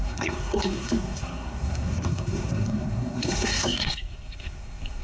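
Hand tools clicking and clinking against the metal of a car's rear drum-brake assembly, ending in a sharp metal knock about three and a half seconds in. A low hum rises in pitch through the middle.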